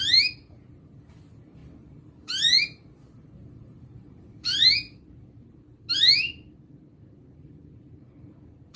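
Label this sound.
canary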